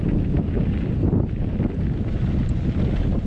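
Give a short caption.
Wind buffeting an action camera's microphone while riding a mountain bike down a rough, rocky dirt trail, with the bike rattling and clattering over the bumps throughout.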